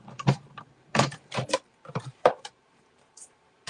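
Full-size Stampin' Cut & Emboss die-cutting machine running a tag die and paper through its rollers: a string of irregular clicks and knocks, thinning out after about three seconds with one more knock near the end.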